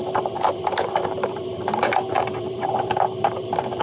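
Hard plastic toy parts being handled and pressed onto a large plastic toy tank: scattered, irregular sharp clicks and taps, over a faint steady hum.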